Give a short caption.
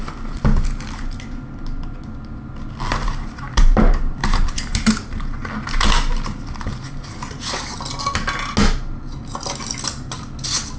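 Cardboard and plastic packaging of a trading-card box being handled and opened: scattered rustles, crinkles and sharp taps and clicks, a few of them louder.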